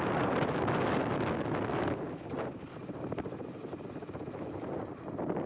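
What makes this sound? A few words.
wind noise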